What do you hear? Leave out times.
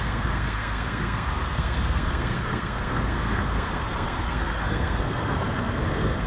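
Steady wind rushing over the microphone of a camera on a moving bicycle, mixed with road traffic noise.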